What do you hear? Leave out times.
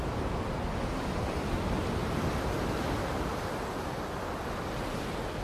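Steady rushing noise of waves, slowly swelling and easing in level.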